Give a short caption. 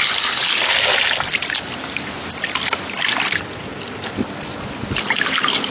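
Raw mutton pieces being washed by hand in a steel bowl of water.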